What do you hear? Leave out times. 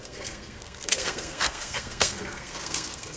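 A few light, separate clicks and crinkles of flattened metal bottle caps as the hanging sculpture is handled, over a faint murmur of voices and a low hum.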